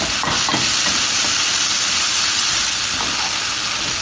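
Mushrooms, bell pepper and onion frying in a pan, a steady sizzle. In the first second, three soft pats as hands press pizza dough into a hot tray.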